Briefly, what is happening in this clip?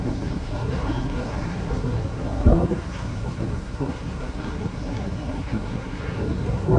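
Wind rumbling on the microphone of a camera moving fast downhill, with the steady scrape of sliding over packed snow.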